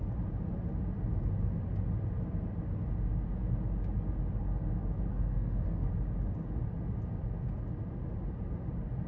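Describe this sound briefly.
Road noise inside a moving car's cabin: a steady low rumble of tyres and engine while driving at an even speed.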